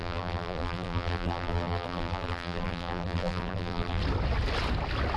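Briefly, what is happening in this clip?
Wind buffeting the microphone with a steady low rumble, over water lapping and splashing around a kayak, with a few brief louder splashes.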